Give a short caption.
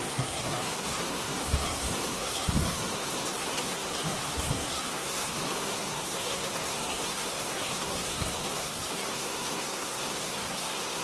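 Heavy rain falling steadily.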